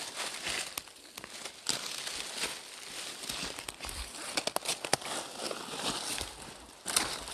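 Footsteps crunching through dry fallen leaves: a crisp, irregular crackling rustle.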